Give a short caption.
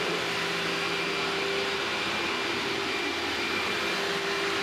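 Dirt Devil self-propelled upright vacuum cleaner running steadily while being pushed over a bare wooden floor: an even rushing motor noise with a steady hum and a high whine in it.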